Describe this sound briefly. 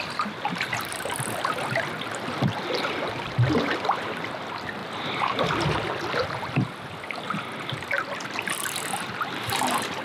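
River current rushing and gurgling around the wading anglers.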